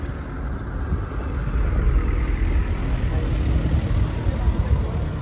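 A steady low rumble under faint background voices, growing a little louder about a second in.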